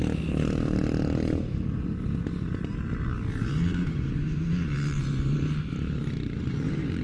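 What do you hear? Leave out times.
Off-road racing sidecar motorcycles running on the course, their engines revving, the pitch rising and falling repeatedly as they accelerate and shift.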